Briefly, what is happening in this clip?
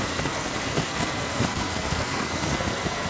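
Cabin noise of an SH-60 Seahawk helicopter in flight with the door open: a steady roar with a steady high whine.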